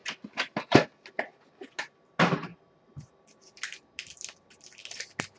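Trading cards and a foil card wrapper being handled by hand: a run of short clicks and crackles, a louder rustle about two seconds in, and crinkling of the foil in the second half.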